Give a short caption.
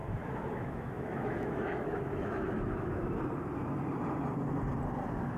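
Cessna Citation II business jet's twin Pratt & Whitney JT15D turbofans on landing approach: a steady jet rumble, with a tone that slides slowly down in pitch as the jet passes. Gusty wind buffets the microphone throughout.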